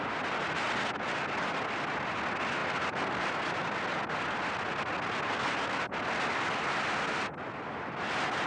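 Audience applauding steadily, the sound briefly dulling about seven and a half seconds in.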